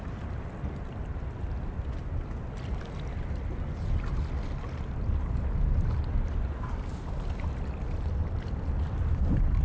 Wasted
‘‘A useful thing that is not being used is wasted. As soon as it is used or not useful it becomes no waste and a thing on its own. When a useless thing is being used anyway it creates a new waste.’’